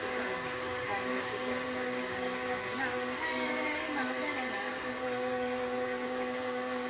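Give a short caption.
Smeg personal blender running at a steady pitch, blending papaya chunks and water into juice.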